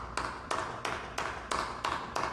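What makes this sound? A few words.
clapping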